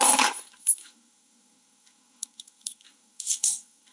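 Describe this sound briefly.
RCBS hand priming tool seating CCI 500 primers into 7.62x25mm Tokarev brass cases: a run of small metallic clicks and clinks as cases go in and out of the shell holder and the handle is squeezed.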